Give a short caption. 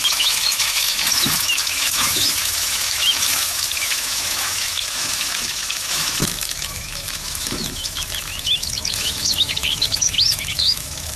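Egg and steamed tapioca-starch balls frying in oil in a metal wok, a steady sizzle, with the scrape and occasional sharp knock of a slotted metal spatula stirring them.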